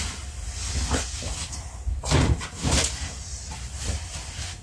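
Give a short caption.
Bed linen being handled while the bed is made: sheets pulled, smoothed and tucked, with irregular fabric rustles and scattered soft thumps and knocks.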